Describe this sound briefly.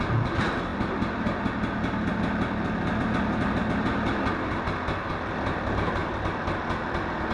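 Dirt bike engine and a voice in short cut-together clips.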